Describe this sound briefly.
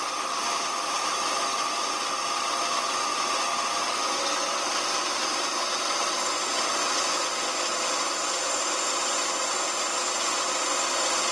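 Small metal lathe running steadily, its motor and gears giving a continuous machine hum with several held tones, while a cutoff tool is hand-fed into the spinning workpiece.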